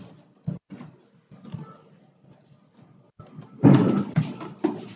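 Typing on a computer keyboard: scattered light key clicks, with a louder burst of sound about four seconds in.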